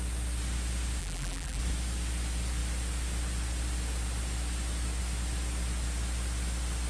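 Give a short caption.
Steady hiss with a low electrical mains hum underneath: the background noise of the recording or sound system.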